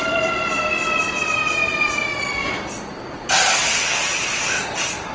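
Kintetsu 9820 series electric train braking to a stop. Its inverter whine falls slowly in pitch as a stack of tones and fades out about two and a half seconds in. Two loud, sudden bursts of hiss follow, the second with a short falling whistle.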